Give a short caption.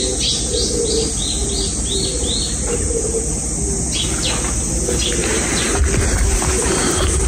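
Outdoor rural ambience with a steady high hiss.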